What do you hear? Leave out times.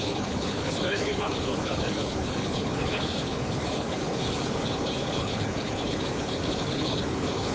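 Mobile crane's diesel engine and road noise heard from inside the cab while it drives at speed.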